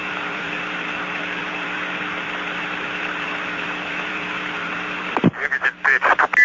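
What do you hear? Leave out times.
Steady hiss with a low, even hum from an open radio downlink channel during the Soyuz's third-stage flight.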